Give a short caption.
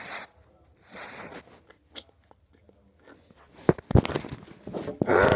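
A person's voice making wordless vocal sounds in several short stretches.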